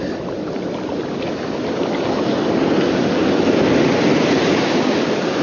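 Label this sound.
surf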